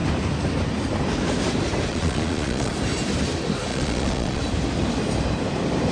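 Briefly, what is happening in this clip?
Freight train cars rolling past close by: tank cars, boxcars and covered hoppers make a steady, loud rumble and rattle, with the clickety-clack of wheels over the rail joints.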